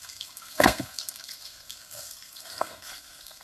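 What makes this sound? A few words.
dripping water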